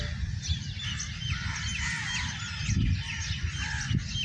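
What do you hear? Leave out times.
Crows cawing repeatedly, with small birds chirping quickly and high over a steady low rumble. A few dull thumps stand out.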